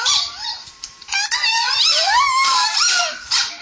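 Chihuahua whining and howling 'talking' vocalisations, a string of calls that slide up and down in pitch. They play from a laptop speaker. There is a brief lull about a second in, then a longer run of wavering calls.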